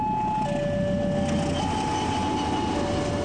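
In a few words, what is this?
level crossing alarm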